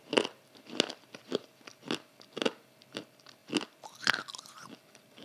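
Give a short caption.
Close-miked biting and chewing of hard dried clay.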